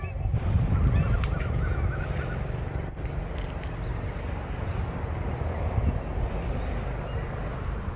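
Wind rumbling on the microphone, with small birds chirping and calling in the background.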